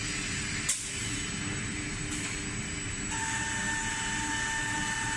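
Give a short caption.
Leabon SG612J six-sided CNC drilling and milling machine working a furniture panel.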